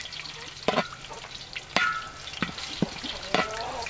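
Metal spatula scraping and clinking against a wok while red curry paste fries in hot oil with a steady sizzle. The strikes come irregularly, roughly every half second to second, and some leave a brief metallic ring.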